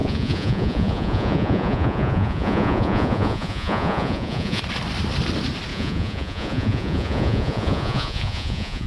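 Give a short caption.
Wind buffeting the microphone of a GoPro action camera on a mountain bike descending a forest trail, with the tyres rolling and crunching through dry fallen leaves and the bike knocking over rough ground.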